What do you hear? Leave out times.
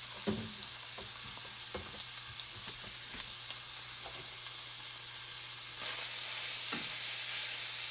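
Chopped pork sizzling as it reheats in a dry non-stick skillet, with occasional knocks and scrapes in the pan.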